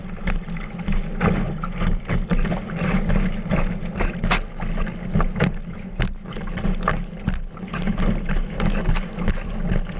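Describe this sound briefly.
Water rushing and slapping against a kiteboard as it skims across choppy water, heard from a camera mounted on the board's deck, with a steady low rumble and frequent sharp slaps as chop hits the board.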